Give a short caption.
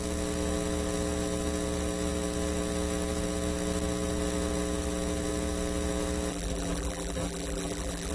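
Steady electrical mains hum with many overtones, faint and unchanging, with no other sound.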